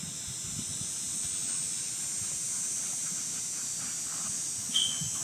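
A steady, high-pitched insect chorus, with the faint, irregular thuds of a ridden horse's hooves cantering on grass in the distance. A brief high chirp comes near the end.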